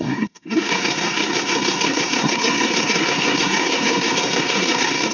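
Weisan WM210 benchtop metal lathe running with a steady whine from its motor and gearing. It starts about a second in and stops abruptly near the end.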